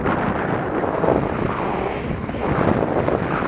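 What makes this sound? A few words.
wind noise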